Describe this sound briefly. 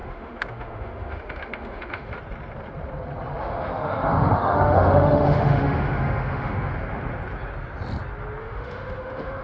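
Steady traffic noise with one vehicle passing close.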